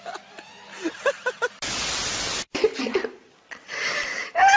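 Short rhythmic bursts of laughter, then a loud burst of hiss lasting just under a second, then a voice crying out with a rising pitch near the end.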